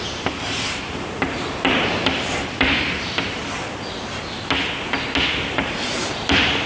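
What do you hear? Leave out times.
Chalk on a chalkboard: quiet, irregular sharp taps as the chalk strikes the board, about a dozen, with soft scratching as lines of a table are drawn.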